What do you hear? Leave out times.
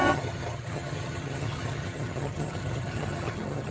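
Steady vehicle engine drone with short horn toots now and then.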